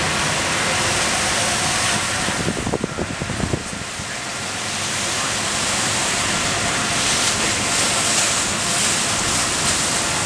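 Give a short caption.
Strong wind buffeting the microphone over the rush of open sea.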